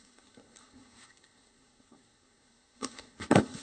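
Handling noise from squishy toys and their plastic packaging being pushed into a container by hand. It is faint at first, then louder rustling and knocks begin about three seconds in, with one sharp bump.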